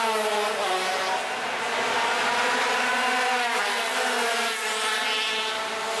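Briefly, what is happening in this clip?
Several racing motorcycles passing on a street circuit, their engines revving up and down in overlapping rising and falling pitches.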